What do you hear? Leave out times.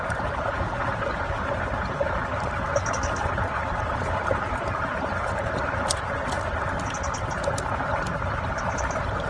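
Steady outdoor chorus of small calling animals.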